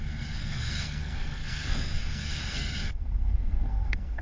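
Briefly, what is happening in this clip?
Boat at sea: a steady low engine drone under rushing, surging water and wind on the microphone.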